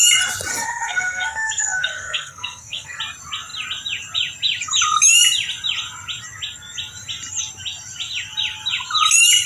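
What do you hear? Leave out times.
Birds chirping in the open.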